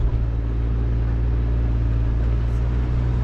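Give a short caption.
Off-road vehicle engine running steadily at low speed.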